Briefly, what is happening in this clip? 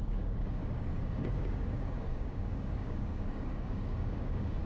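Car driving along a city road: a loud, steady low rumble of road and wind noise.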